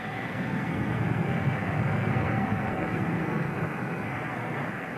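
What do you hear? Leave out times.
Jet airliner engines running on the runway.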